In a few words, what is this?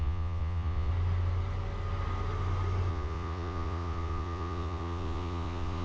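motor grader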